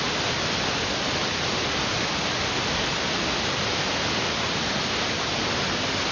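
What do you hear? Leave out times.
Spice masala sizzling steadily in hot oil in a kadai as it is stirred and fried down, the oil starting to separate.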